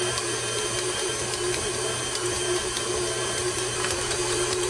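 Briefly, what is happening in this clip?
KitchenAid Classic Plus tilt-head stand mixer kneading pizza dough with its dough hook at low speed (speed 2): a steady electric motor and gear whine.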